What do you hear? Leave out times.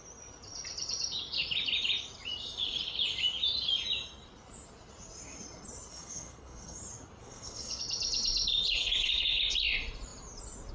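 Songbird singing.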